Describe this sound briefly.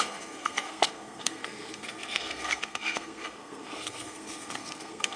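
Unboxing handling noise: a small cardboard box and its card insert rubbing and scraping in short, irregular rustles, with a few light clicks as the small parts inside are taken out.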